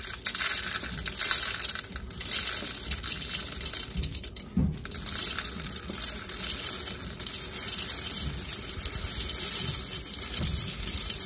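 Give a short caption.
Roasted coffee beans pouring from a stainless steel bowl into a coffee grinder's plastic hopper.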